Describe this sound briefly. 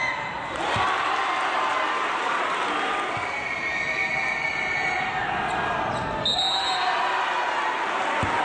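A basketball bouncing on a hardwood gym floor, a few separate thuds, over the steady chatter and shouting of a crowd, echoing in a large gym.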